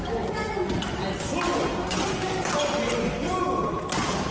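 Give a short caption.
Badminton rackets striking a shuttlecock.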